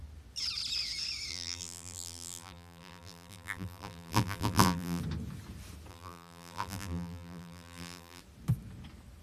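Close handling noise: a couple of seconds of rustling near the start, then a scatter of sharp clicks and taps, loudest around the middle, as someone shifts and touches things next to the microphone.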